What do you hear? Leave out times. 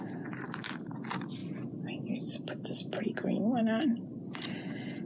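Fingers handling jewellery wire and small butterfly beads close to the microphone: irregular small clicks, ticks and rustles as beads are threaded and the wire is twisted, over a steady low hum.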